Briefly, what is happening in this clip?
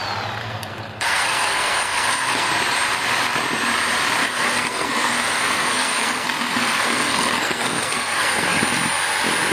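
Electric reciprocating saw cutting through beef ribs: a high motor whine over the rasp of the blade.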